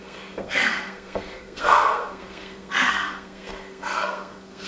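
A woman breathing hard from exertion: loud, noisy breaths in and out about once a second.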